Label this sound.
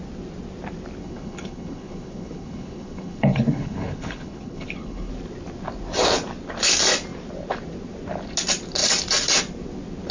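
noodle slurping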